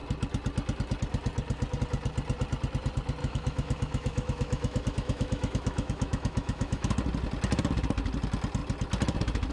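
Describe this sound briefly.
Yamaha SR400's single-cylinder four-stroke engine, breathing through a MotorRock fishtail up-muffler, idling with a deep, fast, even beat just after being kick-started.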